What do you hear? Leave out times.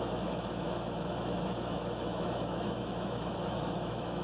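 1991 Fedders 18,000 BTU air conditioner starting up after a year unused.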